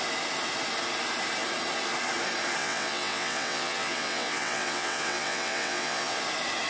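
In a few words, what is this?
hair dryer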